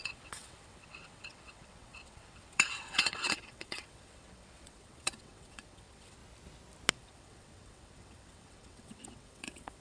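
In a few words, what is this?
camp kettle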